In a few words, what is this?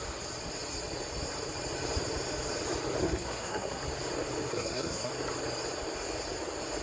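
ambient noise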